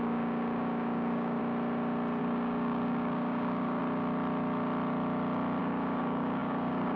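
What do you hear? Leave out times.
Honda Valkyrie's flat-six engine running through Cobra six-into-six exhaust pipes, holding a steady note at an even cruising speed.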